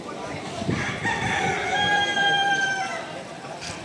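A rooster crowing once: a single long call of about two seconds that starts about a second in, settles on a steady pitch and tails off, over a crowd's murmur.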